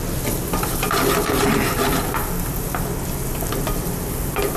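Diced butternut squash sizzling in melted butter in a high-sided pan, with scattered clicks and scrapes against the pan as it is handled and stirred.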